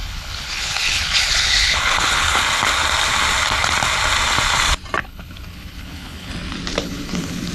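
Flatbreads frying in oil in a cast iron skillet over campfire embers: a steady sizzle with scattered pops and crackles. About four and a half seconds in it cuts off abruptly to a fainter sizzle.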